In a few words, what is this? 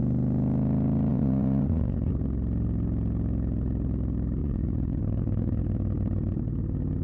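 motorcycle engine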